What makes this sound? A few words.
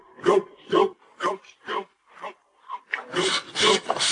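chewing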